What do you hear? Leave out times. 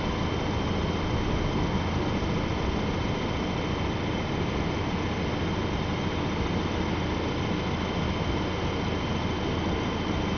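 A Ford Ranger pickup approaches on a gravel road, its tyres crunching on the gravel and growing louder as it nears.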